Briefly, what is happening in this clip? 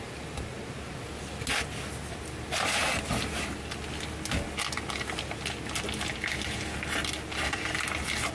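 Plastic meat packaging being torn open and crinkled.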